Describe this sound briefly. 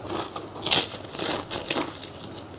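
Close-up eating sounds of crispy fried chicken being bitten and chewed: sharp crunches of the breaded coating and wet mouth clicks.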